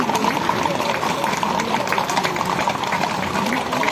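Shod hooves of a column of Camargue horses clopping irregularly on the asphalt as they walk past close by, over a background of crowd voices.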